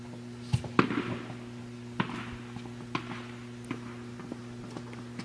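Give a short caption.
Tennis balls knocking, from racket strikes and bounces, echoing under the dome of an indoor tennis bubble.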